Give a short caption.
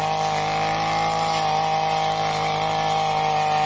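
Petrol brush cutter (grass trimmer) engine running at high revs while cutting grass, its note dipping slightly now and then.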